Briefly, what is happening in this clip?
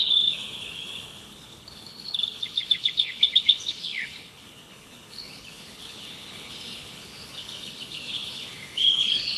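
A songbird singing.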